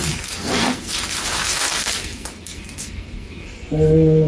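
Plastic packaging crinkling as a bagged body pillow cover is handled, fading after about two seconds, then a short hummed "mm" from a man's voice near the end.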